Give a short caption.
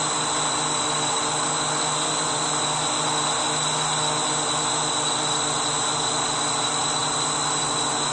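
Walkera Voyager 3 quadcopter's motors and propellers in flight, heard from its onboard camera: a loud mechanical buzz with a constant high whine.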